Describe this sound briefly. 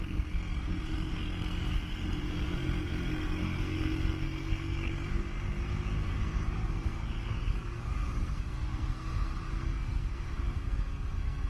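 Honda CG125's single-cylinder four-stroke engine running under way, over a steady rush of wind.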